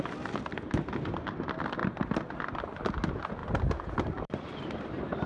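Many fireworks and firecrackers going off across a city at once: a dense scatter of sharp bangs and pops, several every second, with a thin falling whistle near the end.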